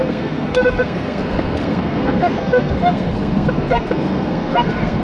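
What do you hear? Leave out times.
Beach metal detector giving short beeps again and again as the coil is swept over a buried target, with the tones at a couple of pitches, over a steady hiss of surf and wind.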